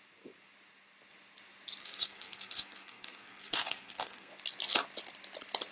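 Foil wrapper of a Recon basketball trading-card pack being torn open and crinkled by hand: a dense run of sharp crackles that starts about one and a half seconds in and dies away just before the end.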